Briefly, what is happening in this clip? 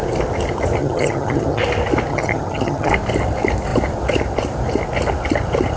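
A Caucasian Ovcharka lapping water from a small plastic bowl: a faint run of quick, irregular wet clicks.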